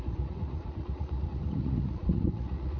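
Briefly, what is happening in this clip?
A vehicle engine idling steadily close by, a fast even low pulsing.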